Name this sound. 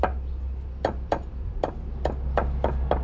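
knife chopping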